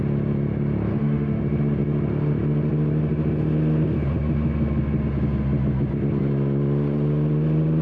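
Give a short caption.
2017 Triumph Street Triple 765RS's inline three-cylinder engine through a Scorpion Serket Taper carbon exhaust, riding along.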